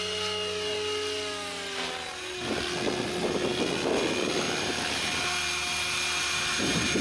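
Electric RC helicopter's motor and rotor running: a steady pitched whine that drops in pitch about one and a half seconds in, followed by uneven swishing of the rotor blades as it flies low and settles.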